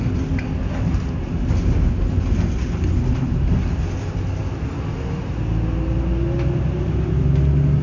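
City bus running, heard from inside the passenger cabin: a steady low engine and road rumble, with a rising whine in the second half as the bus speeds up.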